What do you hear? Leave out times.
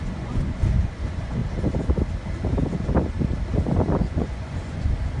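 Low, steady road and engine rumble heard inside a moving car's cabin, with a few brief louder moments along the way.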